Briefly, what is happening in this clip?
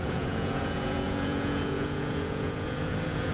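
Porsche 993 GT2 EVO's twin-turbo flat-six racing engine. It is first heard passing trackside, its pitch falling as it goes by.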